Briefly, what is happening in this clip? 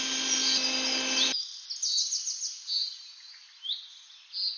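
Small birds chirping over and over in short high calls.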